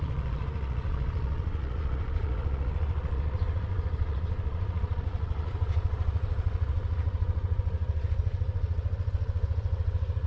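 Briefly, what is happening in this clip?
Yamaha Aerox 155 scooter's single-cylinder, liquid-cooled 155cc engine idling steadily.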